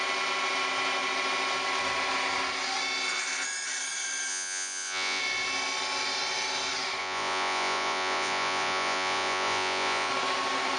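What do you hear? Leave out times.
Star SR20R Swiss-type CNC lathe running a part program: a steady machine whine made of several held tones.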